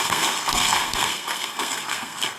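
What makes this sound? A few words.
applause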